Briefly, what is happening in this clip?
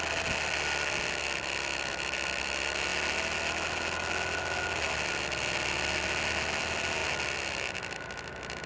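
Car engine and road noise heard from inside the cabin while driving.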